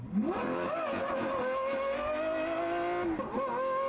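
Lamborghini Aventador SVJ's V12, through a Gintani F1 exhaust, revving hard under full-throttle acceleration: the pitch shoots up just after the start, keeps climbing, dips briefly about three and a half seconds in at a gear change, then rises again.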